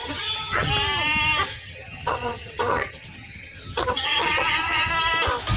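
Goat bleating: a long wavering bleat at the start, a few short bleats around one and a half to two and a half seconds in, then another long bleat about three and a half seconds in. A few low thumps near the end.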